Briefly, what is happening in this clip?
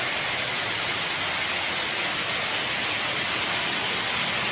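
HO-scale model trains running on the layout: a steady rushing hiss of wheels and small motors on the track, with several trains moving at once.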